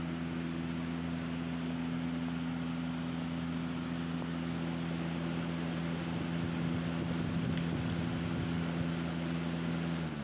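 Room air cooler running: a steady rush of fan air over a low motor hum. Near the end the hum sinks in pitch and the rush falls away as the cooler winds down.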